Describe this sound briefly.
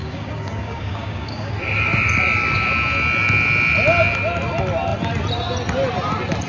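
Basketball game on a hardwood gym floor: a ball bouncing and other short knocks, with spectators' voices.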